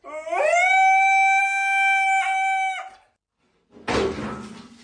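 A Siberian husky howling: one long howl that swoops up at the start and then holds a steady pitch for about three seconds. Near the end a sudden loud thump starts a rough, noisy stretch.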